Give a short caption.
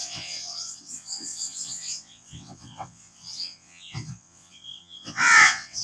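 Birds calling.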